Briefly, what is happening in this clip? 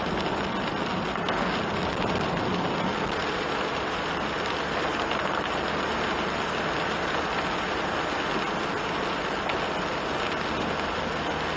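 Rain drumming on a moving kei van's windshield and body, heard from inside the cabin, over steady tyre hiss on the wet road and a low engine hum, with a few sharper ticks scattered through.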